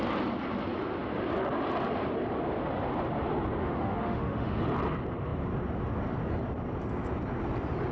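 Blue Angels F/A-18 Hornet jets flying overhead in formation: a loud, steady jet engine noise.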